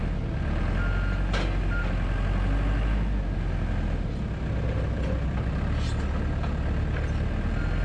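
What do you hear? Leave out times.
Heavy machine's diesel engine working, its revs rising and falling.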